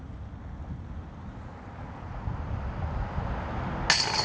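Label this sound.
disc golf basket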